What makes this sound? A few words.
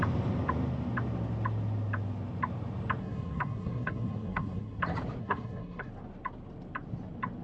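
truck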